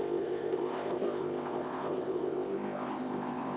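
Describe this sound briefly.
Superstock race car engines running hard on a dirt speedway oval, revving up and down as the cars race through a bend.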